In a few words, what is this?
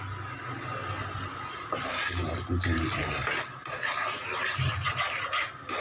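stirring spatula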